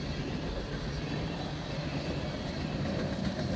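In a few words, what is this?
freight train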